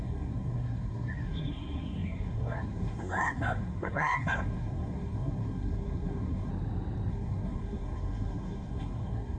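California quail calling: a short run of about five quick arched notes, each rising and falling, about three to four and a half seconds in, over a steady low background rumble.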